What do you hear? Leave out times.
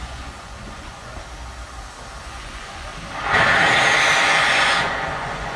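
Ffestiniog Railway Double Fairlie steam locomotive standing with a steady low rumble.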